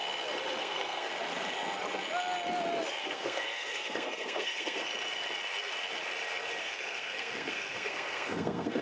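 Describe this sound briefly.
Tractor engine running steadily as it tows a fishing boat up the beach on a rope, with men's voices and breaking surf mixed in.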